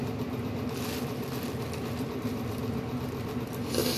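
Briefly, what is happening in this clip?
A steady mechanical hum, like a motor running.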